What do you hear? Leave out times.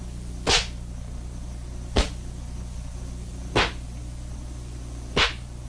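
Taekwondo uniform (dobok) snapping sharply with each block, punch and kick of the Taegeuk 2 form.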